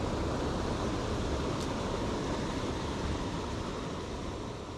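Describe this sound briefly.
Loud, steady rushing of mountain river water.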